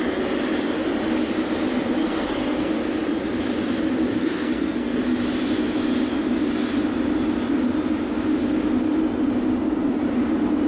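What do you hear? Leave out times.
Boeing 777 freighter's twin GE90 turbofan engines running at low taxi power: a steady jet rush with a constant low hum, holding level with no spool-up.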